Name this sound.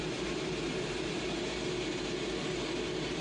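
torch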